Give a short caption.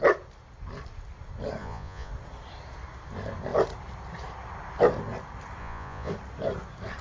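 A Boxador (boxer–Labrador mix) dog barking.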